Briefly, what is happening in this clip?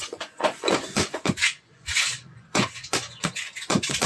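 Small scattered clicks and taps of metal parts being handled as nuts are fitted onto the studs of a disassembled Elmot 12 V alternator's stator and rectifier.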